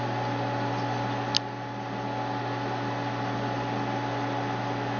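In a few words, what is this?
aquarium pump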